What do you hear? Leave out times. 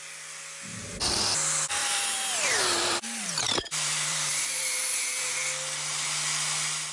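Corded electric power tool mounted in a bench jig, running with a steady whine while cutting bamboo stalks into straw lengths.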